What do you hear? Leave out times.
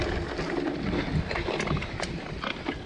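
Mountain bike riding over a rough, washed-out dirt track: steady tyre and rushing air noise.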